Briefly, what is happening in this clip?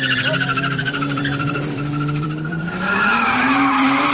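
Car engine held at high revs while its tyres squeal continuously, as a car spins donuts.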